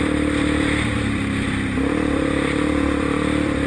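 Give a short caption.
Suzuki DR-Z400's single-cylinder four-stroke engine running under load, revving up and easing off again and again.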